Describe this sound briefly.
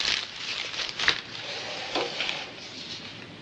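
Fast-food paper wrappers, napkin and paper bag rustling and being crumpled by hand, in irregular spells of crackling with quieter pauses between.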